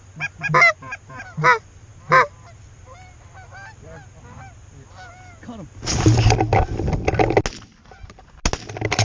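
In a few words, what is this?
goose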